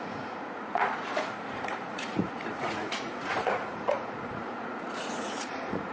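A cardboard iPhone box being handled and turned on a wooden table: fingers rub and scratch at it, with scattered light taps and scrapes against the tabletop and a short scratchy hiss a little past five seconds.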